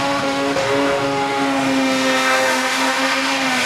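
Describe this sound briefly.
Ford XR6 Falcon's straight-six engine held at high revs through a burnout, with the rear tyres spinning and screeching on the pad.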